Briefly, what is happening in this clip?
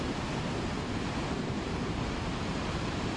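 Small surf waves breaking and washing up a sandy beach in a steady, loud rush, with wind buffeting the microphone.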